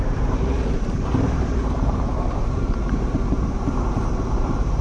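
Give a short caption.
A Yamaha Ténéré 700's parallel-twin engine running as the bike rides along a dirt track at a steady pace, heard as a continuous low rumble with wind noise on the microphone.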